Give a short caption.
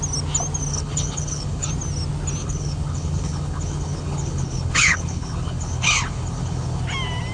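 Birds calling.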